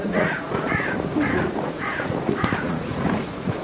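A bird giving a run of harsh caws, about one every half second, that die away after two seconds or so. A single sharp click comes about two and a half seconds in.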